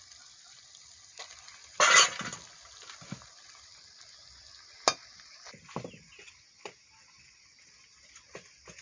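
Nut paste frying in oil with a faint steady sizzle in a metal kadai, stirred with a wooden spatula: scattered scrapes and knocks, a loud scraping clatter about one and a half seconds in and a sharp click a few seconds later.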